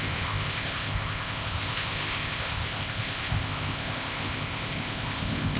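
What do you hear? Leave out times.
Steady rumble of road traffic.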